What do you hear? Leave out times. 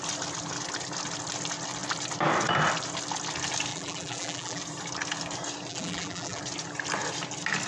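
Chicken gravy sizzling and simmering in a nonstick saucepan while a spatula stirs it, with scattered small scraping clicks.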